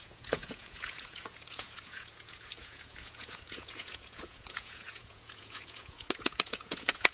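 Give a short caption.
Hands kneading and rubbing a chili-salt marinade into raw pork ribs in a pan, making wet squelches and sticky smacks.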